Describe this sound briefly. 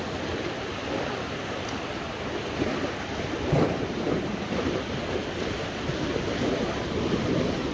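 Rushing white water of river rapids around an inflatable raft, a steady hiss of churning water.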